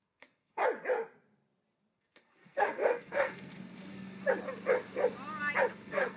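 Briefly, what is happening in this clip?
Rhodesian Ridgeback barking at a lawnmower.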